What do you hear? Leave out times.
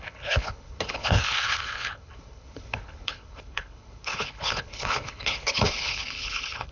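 Hand stitching on a paper collage card: faint taps and clicks of the needle and card being handled, with two scratchy stretches of thread being drawn through the paper.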